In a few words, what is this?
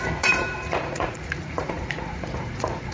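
stirring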